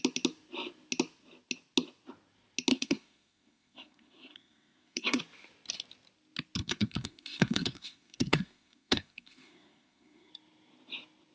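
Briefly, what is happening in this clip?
Computer mouse clicks and keyboard keystrokes, sharp and irregular, coming singly and in quick runs, over a faint steady hum.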